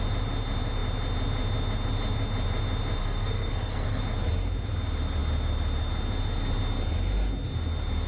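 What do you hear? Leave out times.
Oshkosh MK23 7-ton truck's dash warning beeper sounds a loud, steady high-pitched tone.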